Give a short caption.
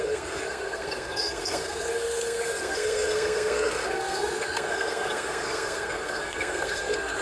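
Small electric motors and gearboxes of radio-controlled toy construction vehicles whining as a toy dump truck drives forward. A steady high whine is joined by a lower whine that comes and goes.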